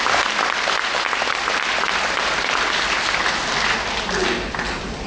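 Audience applauding, a run of distinct handclaps that thins out and fades about three seconds in.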